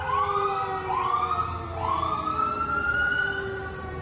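Fire truck siren: a whooping note that sweeps up sharply and holds, repeating about once a second, over a steady siren tone that slowly falls in pitch.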